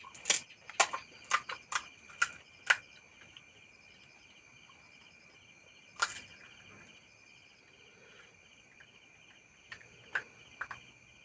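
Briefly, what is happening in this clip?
Sharp crisp clicks and crunches from pani puri being cracked open and eaten.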